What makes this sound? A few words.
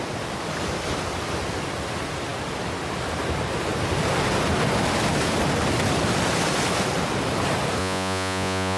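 river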